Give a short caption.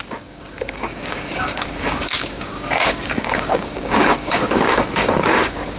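Close-up biting and chewing of a cake rusk, a soft toasted cake snack.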